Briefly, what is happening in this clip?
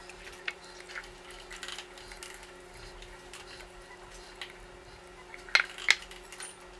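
Light clicks and taps of glass as hands toss chicken wings in a glass bowl of crushed ghost pepper chips.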